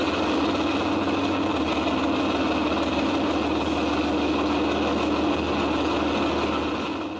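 Large engine running at a steady idle, fading out over the last second.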